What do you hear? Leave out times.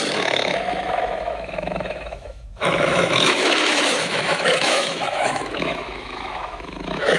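Designed monster roar for a griffon, a winged lion, mixed from big-cat roars and other animal recordings.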